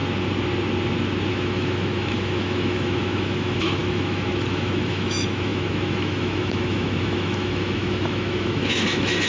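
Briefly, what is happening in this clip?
Steady machine hum, like a fan or air conditioner running.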